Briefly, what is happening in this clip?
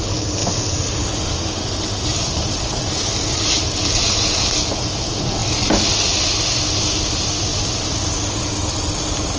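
Beef fillet sizzling steadily as it sears in a hot cast-iron grill pan.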